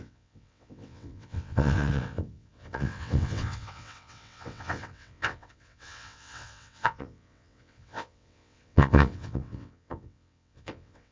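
A steel katana blade being slid into its hollow bamboo scabbard on a wooden workbench: scraping and rubbing of bamboo and steel, with a series of sharp clicks and knocks. The loudest knocks come about eight and a half seconds in.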